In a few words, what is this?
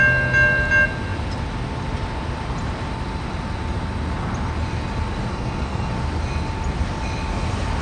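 crossing bell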